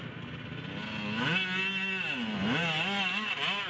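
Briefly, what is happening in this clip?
Off-road dirt bike engine revving hard on a steep dirt hill climb.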